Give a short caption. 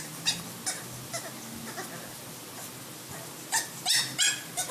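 French bulldog puppy crying at being left alone in his pen.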